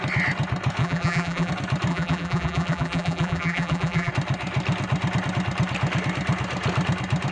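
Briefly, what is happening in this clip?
An engine running steadily, with an even, rapid thudding beat.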